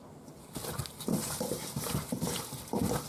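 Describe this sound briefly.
A gloved hand mixing raw, oiled chicken wings in a stainless steel bowl: irregular wet squishing and slapping of the meat.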